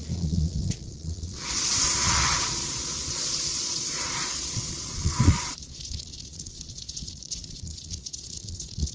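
Food sizzling hard on the heat for about four seconds, then cutting off suddenly, with low knocks and thuds just before it.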